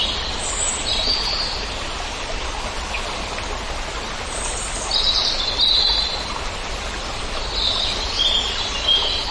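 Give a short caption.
Nature ambience.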